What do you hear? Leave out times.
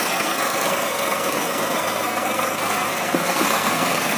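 Diesel engines of a Swaraj 744 FE tractor and a JCB backhoe loader running steadily while the loader fills the tractor's trolley with mud, the engine speed shifting up and down now and then.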